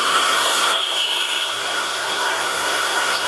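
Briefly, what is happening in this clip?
Steady rushing hiss with a high, steady whine from a motor-driven fan running at a charcoal barbecue grill.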